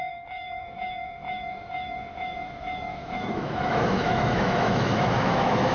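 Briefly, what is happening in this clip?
Japanese level-crossing warning bell ringing in a fast, even repeating ding.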